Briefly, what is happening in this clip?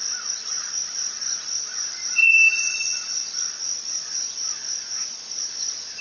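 Countryside ambience: insects trilling steadily, a high pulsing trill over a lower dry buzz.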